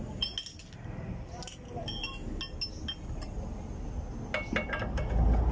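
Metal tools and steel drum-brake hardware clinking together in several short clusters of sharp clinks, each with a brief metallic ring.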